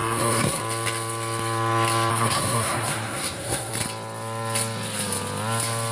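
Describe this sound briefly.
Backpack brush cutter's small engine running at high revs while its spinning cutting head mows grass.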